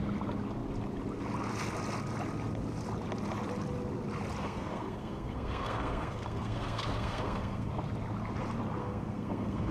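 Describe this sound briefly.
Wind buffeting the microphone and water washing along a small sailboat's hull, with a few short rustles about a third and half way through.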